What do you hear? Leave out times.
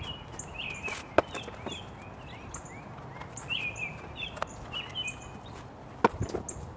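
Small birds chirping, many short high chirps in quick runs, over a low steady background hum. A few sharp taps and clicks stand out.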